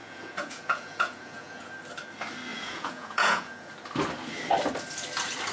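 Kitchen clatter of dishes and utensils: a few light knocks, then one loud clank about three seconds in. Near the end a tap runs water into the kitchen sink.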